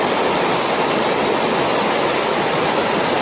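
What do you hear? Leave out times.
Shallow, partly frozen mountain river rushing over rocks between shelves of ice.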